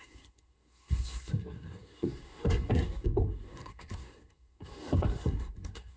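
Handling noise from a wooden shelf being held and shifted close to the microphone: dull thumps and rubbing in three bouts, about a second in, around three seconds in (the loudest), and about five seconds in.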